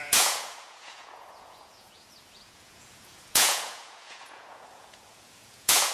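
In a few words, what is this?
pistol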